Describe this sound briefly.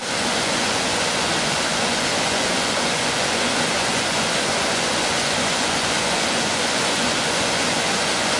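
Steady rushing of a waterfall and white-water mountain stream cascading over rocks.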